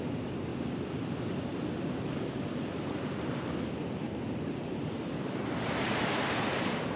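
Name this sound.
wind and water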